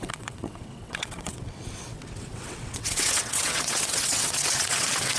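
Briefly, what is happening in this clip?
Thin plastic wrapping on a roll of paper towels crinkling under hands.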